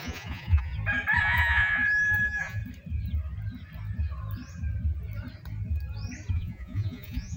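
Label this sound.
rooster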